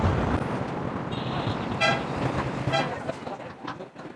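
Two short vehicle horn toots about a second apart, over street traffic noise.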